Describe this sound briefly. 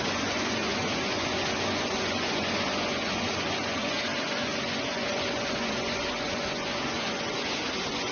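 Q698 roller-conveyor shot blasting machine running: its motor-driven blast turbines throw steel shot onto steel pipes, making a loud, steady noise with a steady hum over it.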